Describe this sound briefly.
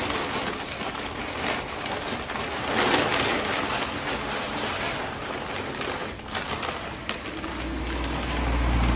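Cherry wood pellets pouring from a bag into the metal hopper of a Traeger Pro Series 575 pellet grill.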